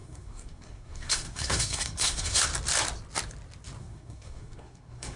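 2023 Panini Phoenix football cards being slid and flicked against one another in the hand. It is a faint run of short rustling swishes and flicks, busiest from about a second in to past the middle.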